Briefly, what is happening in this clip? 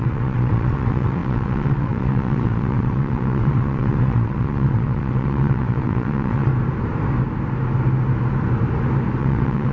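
Steady road noise heard inside the cabin of a car driving through a highway tunnel: an even rumble of tyres and engine with a constant low hum, unchanging throughout.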